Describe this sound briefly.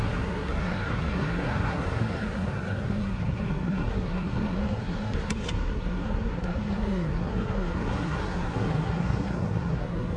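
Road traffic: a steady low rumble of motor vehicles, with several vehicles swelling up and passing by.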